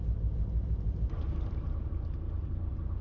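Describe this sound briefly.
Inland cargo ship's engine running steadily as a low drone, with wind buffeting the microphone.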